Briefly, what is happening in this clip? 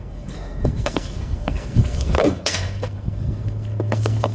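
Easton SE16 hockey stick blade striking pucks on a wet shooting pad: a string of sharp slaps and clacks as shots are taken.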